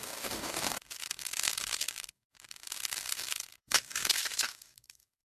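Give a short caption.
Crisp chips crackling and crunching as a hand presses them into a sub roll on its crinkly paper wrapper, in several bursts of rustling and snapping.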